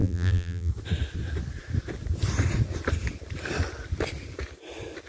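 A hiker scrambling up granite rock: footsteps and scuffs with heavy breathing. A low, fluttering rumble on the microphone dies down about halfway through.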